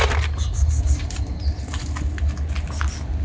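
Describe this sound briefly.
Dry cat food poured from a rustling bag onto asphalt in two rushes.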